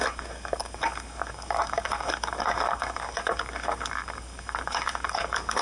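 Thin clear plastic blister tray crinkling and crackling as an action figure is pulled out of it, in irregular crackles with a short lull about four seconds in and a run of sharper cracks near the end.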